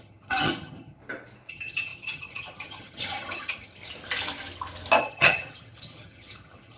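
Dishes and utensils clattering in a stainless-steel sink under a running tap, with a run of sharp clanks, the loudest about five seconds in. Faint running water remains near the end.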